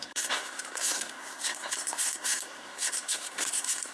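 Corrugated plastic wiring loom and wires being handled and zip-tied under a truck: irregular quick rustles and clicks.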